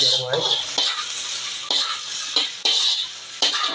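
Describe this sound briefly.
Small river fish frying in a wok and being stirred, with repeated scrapes and knocks against the pan over a light sizzle.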